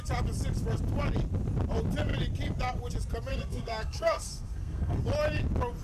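A man's voice speaking loudly and indistinctly over a heavy, constant low rumble of wind buffeting the microphone.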